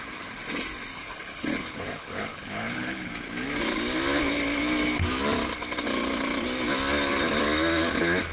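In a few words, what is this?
dirt bike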